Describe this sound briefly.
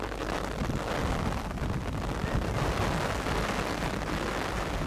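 Rushing noise of heavy rain mixed with the jet roar of a Boeing 777-300ER's GE90 engines as it rolls out on a soaked runway.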